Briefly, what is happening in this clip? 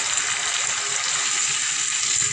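Sizzling in a wok of carrots and peas fried in ghee as a glass of water goes in, the hiss dying away gradually as the pan cools. A spatula stirs the pan, with a few light taps against it.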